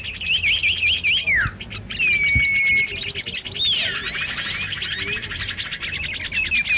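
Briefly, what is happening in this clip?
Bird-lure recording of many small birds chirping, trilling and calling over one another, a busy chorus of high, quick notes and rapid trills.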